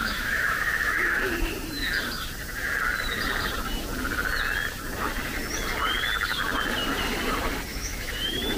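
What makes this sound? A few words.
frogs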